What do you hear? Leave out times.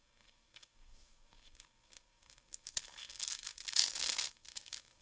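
Foil wrapper of a Magic.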